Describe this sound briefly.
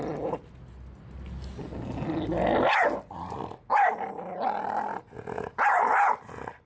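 Renascence Bulldogge puppy growling and snarling with sharp barks, in about six bursts, as it guards a raw turkey carcass from its littermate: a food-guarding warning display.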